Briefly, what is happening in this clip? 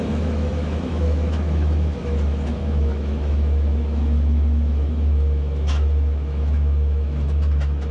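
A skid-steer loader's engine running steadily while spreading sawdust bedding in a barn.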